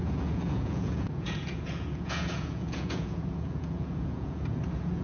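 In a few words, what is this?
kitchen hum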